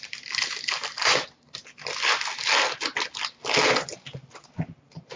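Plastic wrapper of a hockey card pack being torn open and crinkled: several rustling bursts over about four seconds, then a few short crinkles near the end.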